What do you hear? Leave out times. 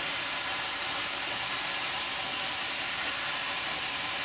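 Steady loud hiss and roar on the footplate of an 1898 Blanc-Misseron steam locomotive, from its fire and steam.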